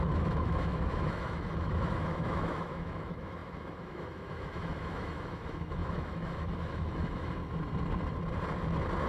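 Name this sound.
motorcycle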